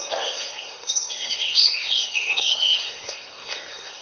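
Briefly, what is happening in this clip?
Woodland songbirds singing, bursts of rapid, high twittering phrases that come and go, over a steady background hiss.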